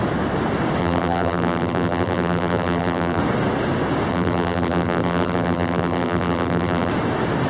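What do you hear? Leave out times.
River whitewater rapids rushing loudly and steadily: one unbroken wash of churning water.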